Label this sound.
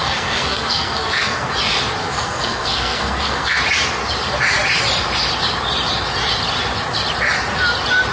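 bird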